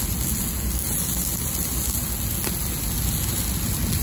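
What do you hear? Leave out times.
Marinated chicken sizzling on a charcoal grill over high heat, a steady hiss.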